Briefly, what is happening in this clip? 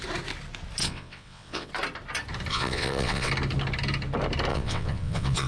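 Footsteps on gravel and clunks from handling a boat trailer.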